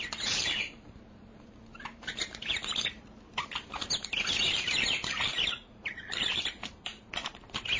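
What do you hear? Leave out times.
Pet budgerigars warbling and chattering.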